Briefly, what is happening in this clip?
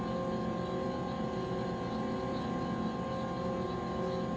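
Conveyor belt machinery running: a steady mechanical drone with several held humming tones over a rumble.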